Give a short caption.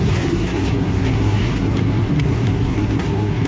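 A steady low hum, with faint crinkling of a plastic bag as a sauce is squeezed out of it onto a tray of vegetables and chicken.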